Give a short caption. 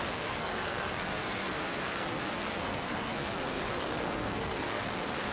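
Steady rush of airflow and motor noise picked up by a camera riding on a WOT4 RC model plane in flight, loud and hissy.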